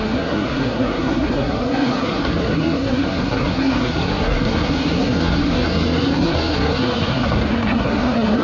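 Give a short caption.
Car cabin noise while driving: a steady engine and road rumble, with a few faint clicks and knocks.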